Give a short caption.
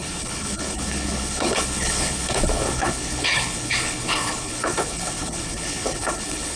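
Phillips screwdriver turning a screw into a TV's stand base.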